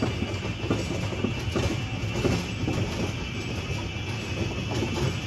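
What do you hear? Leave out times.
Small ride-on visitor train rolling along, its wheels clicking and rattling irregularly over the track above a steady low rumble.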